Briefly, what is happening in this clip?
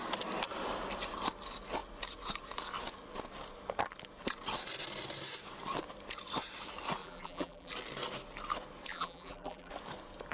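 Thick freezer frost being scraped and crunched: a dense, continuous run of crackling, gritty scrapes with many sharp clicks.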